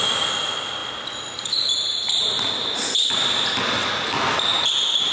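Basketball being dribbled on a hardwood gym floor during a one-on-one drive, with high-pitched sneaker squeaks as the players cut and shuffle.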